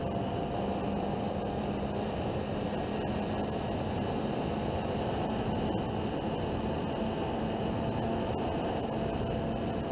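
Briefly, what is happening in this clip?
Formula Ford 1600 race car's four-cylinder Ford Kent engine running at high, nearly steady revs under full throttle, heard from an onboard camera over a dense rush of wind and road noise.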